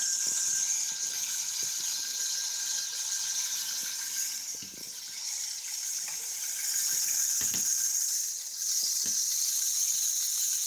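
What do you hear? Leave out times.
Lego Technic bucket wheel excavator's electric motors and plastic gear trains running: a steady high whir with a constant whine, rising and falling in level, and a few sharp clicks.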